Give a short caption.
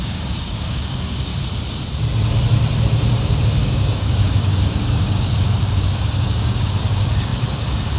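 Insects calling in a steady, high, even drone over outdoor ambience.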